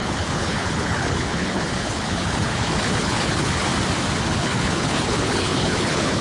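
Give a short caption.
Sea waves breaking against rocks and churning into foam around them.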